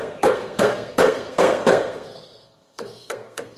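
A hammer nailing small clips back onto metal roof flashing: six sharp strikes with a metallic ring, about 0.4 s apart, then a few lighter taps near the end.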